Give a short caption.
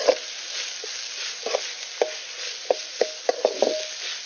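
Onions, ginger-garlic paste and green chillies sizzling in hot oil in an aluminium kadai while a ladle stirs them. The ladle knocks and scrapes against the pan in irregular clanks, some with a short metallic ring, over a steady sizzle.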